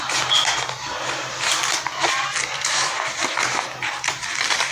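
Irregular rustling and light clicks of things being handled close to the microphone, over a faint steady low hum.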